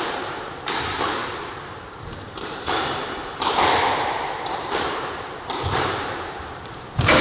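Squash rally: a rapid series of sharp smacks as the ball is struck by racquets and hits the court walls, each ringing on in the court's echo. The loudest comes near the end.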